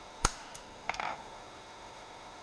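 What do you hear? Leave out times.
A hand hammer strikes a tong-held 3/8-inch ball punch set on a hot mild-steel block on the anvil, laying out the rosette's petals.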